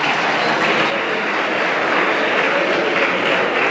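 Applause from a group of parliamentary deputies, steady clapping that keeps an even level throughout.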